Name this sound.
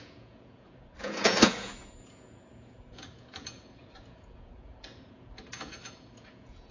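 wrench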